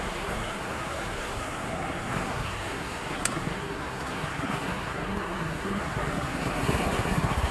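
Steady outdoor rushing noise, like wind on the microphone, with a single sharp click about three seconds in. Near the end a low, rapid, even pulsing comes in and grows louder.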